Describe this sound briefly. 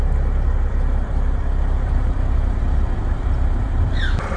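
BMW M440i's turbocharged inline-six idling: a steady low rumble.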